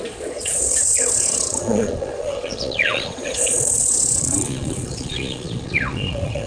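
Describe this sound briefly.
Wild birds chirping and calling, many short quick falling notes.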